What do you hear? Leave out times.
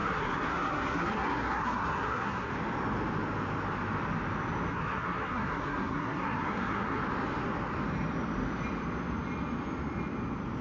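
Idling-to-low-throttle rumble of an EMD GP40-2 diesel locomotive's turbocharged engine as it moves slowly, mixed with road traffic passing.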